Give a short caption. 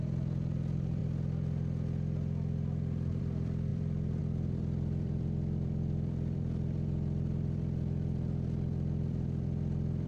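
Porsche 718 Cayman GT4 RS's 4.0-litre naturally aspirated flat-six idling steadily through its loud upgraded Manthey Racing exhaust, with no revs.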